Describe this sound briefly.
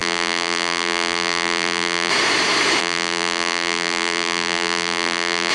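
JBC hot-air rework station blowing a steady hiss of hot air at 400 °C and 80% airflow onto a phone's CPU to melt its solder and lift the chip off the board.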